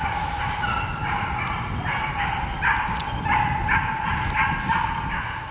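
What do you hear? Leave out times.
Hunting dogs baying as they work the drive.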